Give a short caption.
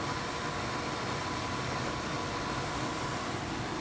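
Gas furnace running: burners firing with the draft inducer and blower fans going, a steady rushing drone with a faint steady whine through it.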